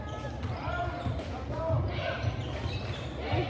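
Live basketball game sounds echoing in a gym: the ball dribbling, sneakers squeaking on the hardwood court, and spectators' voices.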